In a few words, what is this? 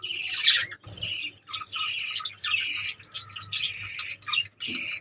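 budgerigar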